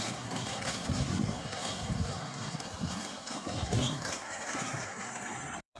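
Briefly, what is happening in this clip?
Mahindra tractor's diesel engine running steadily under load as it drives a rotavator through dry soil.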